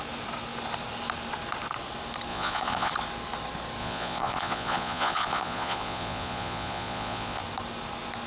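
Handheld camcorder handling noise: scattered sharp clicks and taps, some in quick clusters, over a steady hiss. A brighter hiss sets in near the end.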